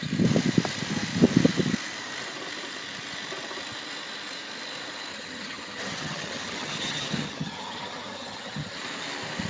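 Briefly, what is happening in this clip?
LEGO Technic car's motor and plastic gearbox drivetrain whirring and rattling as it drives over rough concrete.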